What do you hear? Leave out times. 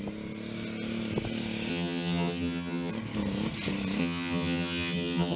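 Modified diesel pulling tractor's engine running flat out under load.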